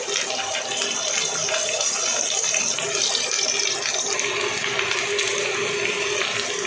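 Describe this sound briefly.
Mutton pieces frying dry in a steel kadhai.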